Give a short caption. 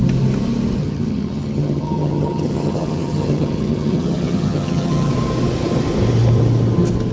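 Street noise heard from a moving bicycle: a steady low rumble of wind on the microphone and car traffic.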